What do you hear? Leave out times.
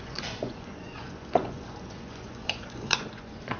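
Collie puppies chewing chicken feet.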